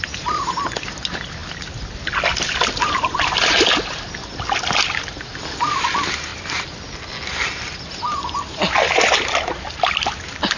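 Water splashing in bursts, twice, as a bucket hung from a bamboo swing-pole frame is swung through the canal and tipped out. A short wavering chirp recurs every two to three seconds.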